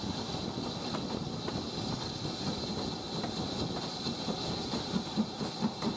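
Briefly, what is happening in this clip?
BR Standard Class 4 2-6-4T steam tank locomotive no. 80151 hauling its train, heard from the coach just behind it: a steady rumble and clatter of wheels on the rails.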